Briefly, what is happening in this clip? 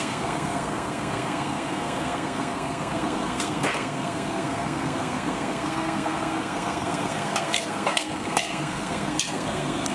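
Hot oil sizzling in a large iron kadai as chopped green chillies drop in, with a perforated steel ladle scraping and clinking against the pan as the food is stirred.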